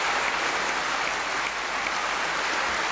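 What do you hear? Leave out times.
Large audience applauding, a dense, steady clapping that holds at an even level.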